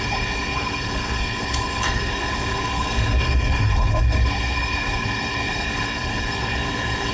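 Tormach 1100MX CNC mill's spindle running steadily at about 2500 RPM, a quarter-inch two-flute drill boring holes in Kydex sheet, with a steady whine and a low rumble that swells around four seconds in. A couple of sharp clicks about two seconds in.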